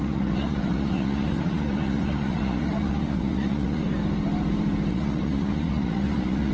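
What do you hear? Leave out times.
Northern Class 150 diesel multiple unit running along, heard from inside the carriage: a steady low drone from its underfloor Cummins diesel engine over a lighter rushing of wheel and track noise.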